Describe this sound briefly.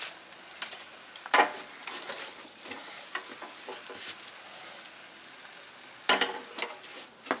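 Beef sizzling on a grill: a steady hiss with spells of crackling and popping fat.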